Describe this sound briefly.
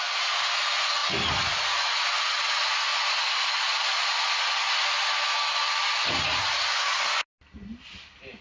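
Steady, loud rushing noise of a running machine, like a fan or blower.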